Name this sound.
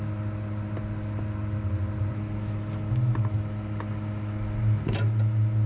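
machine hum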